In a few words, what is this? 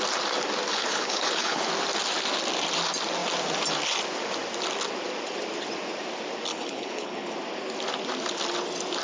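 clicking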